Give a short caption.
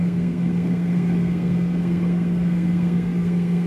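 Airliner cabin noise while taxiing: the jet engines and cabin systems keep up a loud, steady hum with a strong low drone.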